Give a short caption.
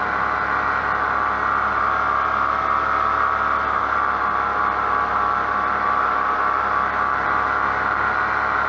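Paramotor engine and propeller running steadily at high throttle during the climb.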